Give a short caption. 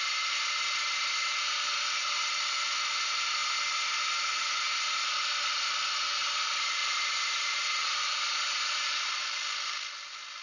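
Deckel FP1 milling machine running.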